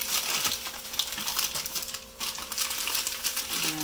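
Crumpled white packing wrap crinkling and rustling in irregular bursts as a drinking horn is pulled out of it by hand.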